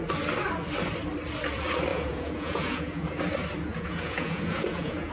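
A hand squeezing and rubbing moist semolina dough for harcha in a plastic bowl, working the milk into the grain in repeated strokes about two a second.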